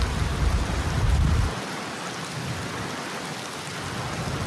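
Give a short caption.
Steady rain falling, an even hiss.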